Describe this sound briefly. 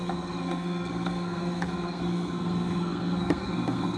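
Haussler stand mixer running steadily while mixing dough in a stainless steel bowl: a constant motor hum with a steady higher whine over it and scattered faint ticks.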